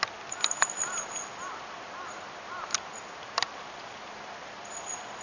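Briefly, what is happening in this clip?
Long-tailed tit of the white-headed Hokkaido race (shima-enaga) calling. The calls are thin, very high, short notes, scattered and in several louder bunches.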